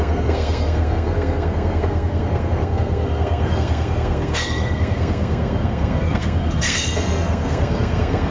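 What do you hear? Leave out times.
Diesel-hauled Amtrak passenger train passing close by: the locomotive's engine drone comes first.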